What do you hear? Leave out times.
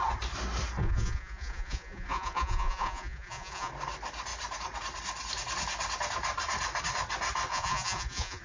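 Felt-tip marker scribbling on paper, colouring in: a fast run of faint scratchy back-and-forth strokes.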